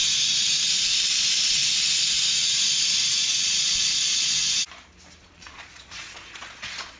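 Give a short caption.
Instant Pot electric pressure cooker venting steam through its pressure-release valve.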